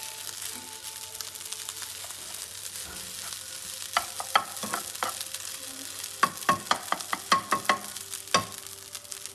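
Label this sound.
frying rice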